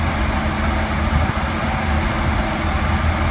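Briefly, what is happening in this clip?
Class 142 Pacer diesel multiple unit and its coupled Class 153 standing at the platform with their underfloor diesel engines idling steadily, an even low hum that does not change.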